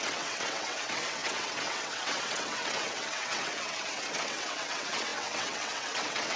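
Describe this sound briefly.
Steady heavy rain falling, a dense hiss of drops.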